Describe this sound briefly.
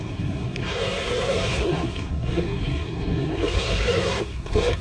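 Brushless motor of a SprintJet micro RC jet boat whining.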